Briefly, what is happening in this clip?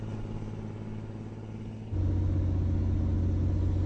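Off-road vehicle engines running under load while a stuck pickup is towed out of sand on a rope.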